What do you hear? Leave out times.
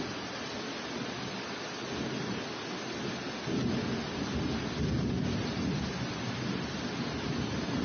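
Steady rain falling on forest foliage, with thunder rolling low underneath.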